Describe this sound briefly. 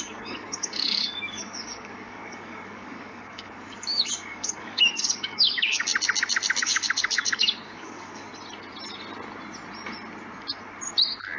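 Small songbirds singing and chirping outdoors.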